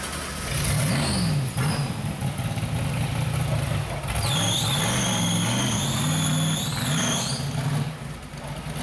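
Rock bouncer buggy's engine revving hard in repeated rising and falling bursts under load as it climbs a steep rock hill. A high squeal holds for about three seconds from about halfway in, and the revs drop briefly near the end before rising again.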